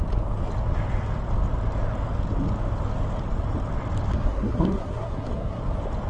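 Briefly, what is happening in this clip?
Wind rumbling on the microphone of a moving bicycle, with its tyres rolling on a paved trail: a steady low noise.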